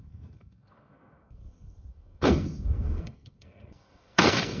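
Two loud explosions about two seconds apart, each trailing off over about a second: firecrackers bursting butane gas canisters.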